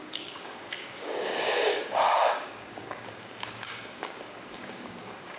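Eating and nose sounds while eating chicken feet by hand: a breath drawn through the nose about a second in, then a short snort, followed by a few sharp wet clicks of lips and teeth on the bone.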